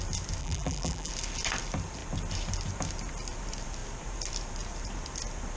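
A spoon scraping and tapping as eruption powder is spooned into the top of a plaster volcano model: faint soft scrapes and small clicks, with one sharper click a little under one and a half seconds in.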